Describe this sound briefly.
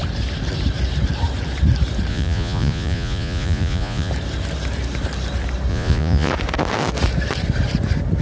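Steady low rumble of wind on the microphone by open water.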